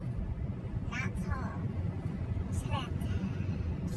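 Steady low rumble of a moving car heard from inside the cabin, with a few short bits of a woman's voice over it.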